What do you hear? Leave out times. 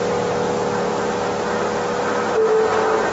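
Grand piano playing slow, sparse notes that are left to ring and fade.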